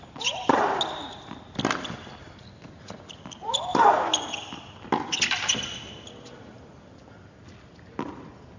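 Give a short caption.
Tennis rally on a hard court.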